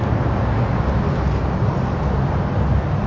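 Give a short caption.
Vehicle engines and traffic.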